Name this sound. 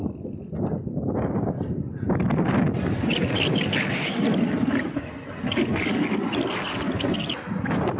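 wind noise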